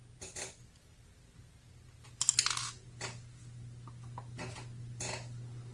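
Light metallic clicks and taps of tweezers and small brass key pins being dropped into a Euro cylinder lock's plug and checked for height, with a quick cluster of clicks about two seconds in. A faint steady hum runs underneath.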